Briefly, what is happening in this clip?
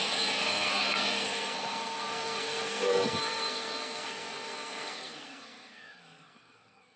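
Dirt Devil Dynamite cyclonic upright vacuum running on carpet.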